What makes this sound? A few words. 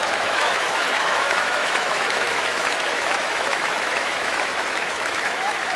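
audience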